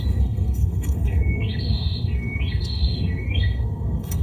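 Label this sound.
bird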